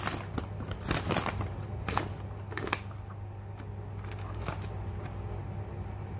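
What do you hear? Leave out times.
A white plastic mailer bag being cut and torn open by hand.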